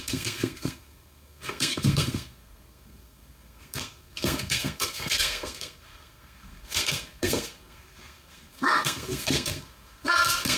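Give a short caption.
Lhasa Apso puppy barking in about six short bouts of yaps.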